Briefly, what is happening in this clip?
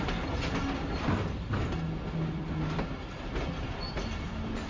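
Wheels of a Pakistan Railways passenger train clattering at slow speed over rail joints and junction points, heard from aboard. The clicks come irregularly over a steady rumble, with a low hum that comes and goes.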